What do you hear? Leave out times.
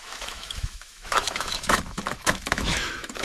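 Ice-climbing hardware clinking and knocking in irregular clusters of sharp strikes, with metal jangling.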